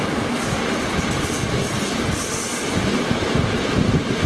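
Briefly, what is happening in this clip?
A locomotive-hauled passenger train running along the track, heard from an open carriage window: a steady rumble of wheels on rails with rushing air.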